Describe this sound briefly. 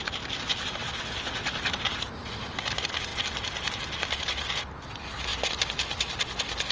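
Hand scrubbing on a car during a detailing wash: fast, even rubbing strokes.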